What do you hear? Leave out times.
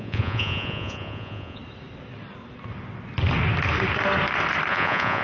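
A basketball bouncing on a hardwood court at a free throw.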